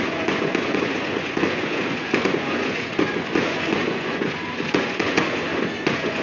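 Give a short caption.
Fireworks display firing continuously: a dense, unbroken crackling of gold crackle-star bursts, packed with many sharp pops.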